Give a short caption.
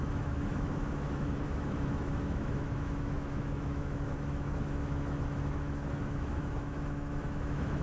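Motorcycles held flat out at top speed, heard from on board with heavy wind blast.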